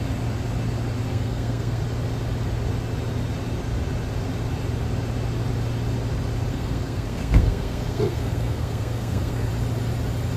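A steady low machine hum, with one short knock about seven and a half seconds in.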